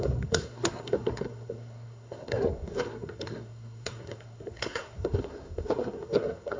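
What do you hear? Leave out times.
Parallel-jaw bar clamps being fitted to a glued plywood panel: scattered clicks and knocks as the sliding jaw is moved along the steel bar and the clamp is set against the wood.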